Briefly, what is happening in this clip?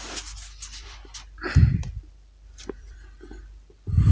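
Paper pages of a comic book being turned and handled close to the microphone.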